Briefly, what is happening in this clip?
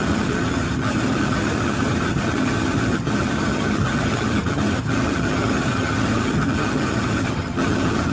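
Steady electrical hum and hiss, with a faint whine band and a few soft clicks, from ultrasonic test equipment running.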